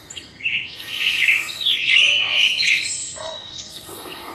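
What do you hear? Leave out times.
Crested myna giving a continuous stream of short, high chirps with occasional lower notes, mimicking other birds; the calls are taken to be mostly imitations of juvenile yellow-vented bulbuls.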